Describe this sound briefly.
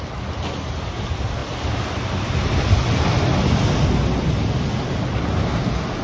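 Small ocean waves washing against a rock breakwater and sand.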